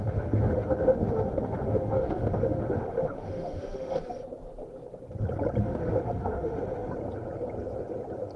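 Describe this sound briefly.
Scuba diver breathing through a regulator underwater.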